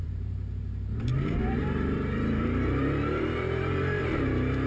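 Supercharged 5.4-litre V8 of a 2004 Ford SVT Lightning, heard from inside the cab, launching hard from a drag-strip start about a second in: the revs climb, fall sharply at an automatic upshift near the four-second mark, and climb again under full throttle.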